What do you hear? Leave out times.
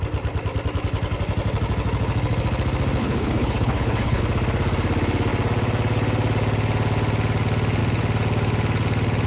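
Royal Enfield Bullet 350 single-cylinder engine idling as the carburettor idle screw is turned in.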